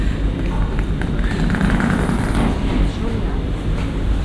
waiting for the train after a night in Erlangen... next stop Berlin...